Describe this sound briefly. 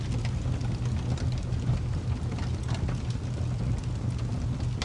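Steady ambient sound bed: an even rushing hiss with scattered sharp crackles at irregular moments, over a constant low hum.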